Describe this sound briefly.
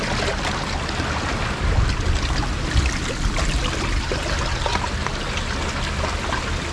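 Wind buffeting the microphone as a steady low rumble.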